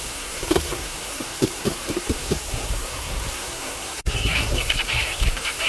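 Outdoor wind rumbling on the microphone with a few soft knocks. About four seconds in, the sound changes abruptly to birds calling in quick, repeated falling chirps, over the low rumble.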